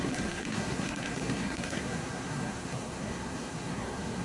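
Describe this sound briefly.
Small 12 V stepper motor running under an Adafruit Motor Shield, turning a disc.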